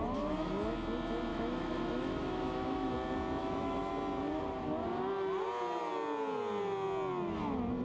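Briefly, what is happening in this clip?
Several sportbike engines at full throttle as they launch from a race start line. Their pitch climbs and drops through the gears.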